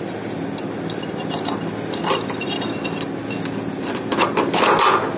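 Metal clinks and clicks of a handmade iron padlock being worked with its key and opened, the lock body coming apart from its shackle. The loudest cluster of clinks comes about four and a half seconds in, over a steady low background hum.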